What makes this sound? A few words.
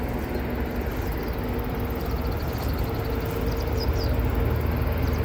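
engine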